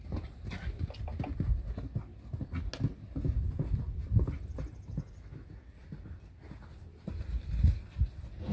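Horse hooves thudding irregularly on the sandy arena footing, a horse moving close by, with heavier thuds near the end.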